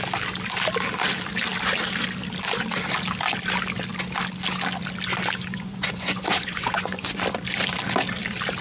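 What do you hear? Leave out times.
A chunk of red dirt crumbled by hand into a tub of muddy water: wet clumps and grit dropping and splashing, with steady trickling and sloshing.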